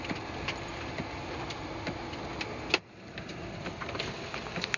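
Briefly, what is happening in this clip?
Hail and rain pelting a car, heard from inside the cabin: a dense, irregular clatter of sharp knocks on the roof and windshield over a steady rush of rain and wind.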